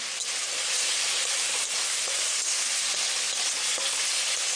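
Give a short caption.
Spice masala sizzling in hot oil in a metal kadai while a metal spatula stirs and scrapes it, with frequent clicks of the spatula against the pan.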